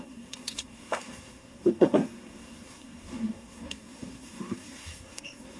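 Handling noise from a Leica Summaron 35mm f/2.8 lens turned in gloved hands: light clicks and knocks from the metal lens barrel, with a quick cluster of sharper clicks about two seconds in.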